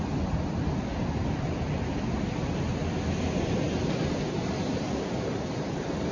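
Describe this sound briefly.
Ocean surf breaking against a rocky shoreline: a steady rushing wash of waves with no distinct strikes.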